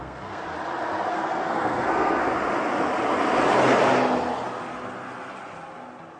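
A Porsche Macan GTS with a 2.9-litre twin-turbo V6 drives past. Its sound swells to a peak about three and a half seconds in, then fades as it drives away.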